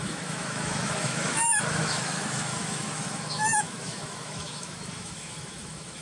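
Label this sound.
monkey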